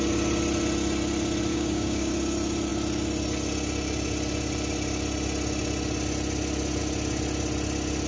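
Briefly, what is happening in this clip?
Husky vertical air compressor running steadily, its electric motor and oil-lubricated piston pump pumping the tank up from a cold start.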